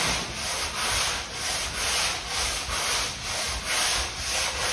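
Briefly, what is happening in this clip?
Hand sanding with a long sanding board on a cedar-planked dinghy hull patched with fairing compound.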